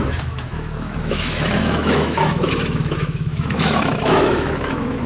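Leopard and lion growling and snarling at each other in a standoff over a kill, a low rough rumble broken by several breathy snarls.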